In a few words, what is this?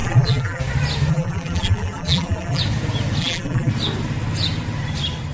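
bird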